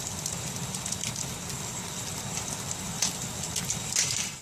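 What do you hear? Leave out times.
Wood fire of split logs crackling, with sharp irregular pops over a steady hiss.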